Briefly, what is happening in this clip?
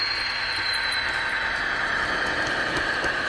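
Class 218 diesel-locomotive sound from an ESU LokSound 5 sound decoder in an H0 Märklin model, played through the model's small loudspeaker as it drives.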